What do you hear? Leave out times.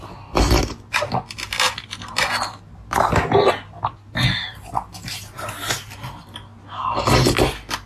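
Ice crunching and chewing, mixed with a metal spoon clicking and scraping against a bowl of ice: a dense, irregular run of sharp cracks and crackles.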